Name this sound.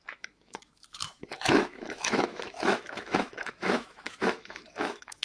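chewing chips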